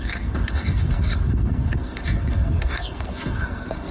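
Handling noise from a car door lock actuator's plastic housing: light rubbing and scattered small clicks as its two halves are fitted together, over a low rumble.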